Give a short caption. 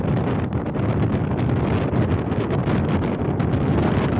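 Wind rushing in through the open window of a moving car and buffeting the microphone, over the car's road noise: a loud, steady rush that starts suddenly just before and holds throughout.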